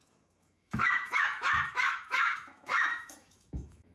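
Small dog barking about six times in quick succession, high yaps starting about a second in, at a tennis ball held above it. A short thud near the end.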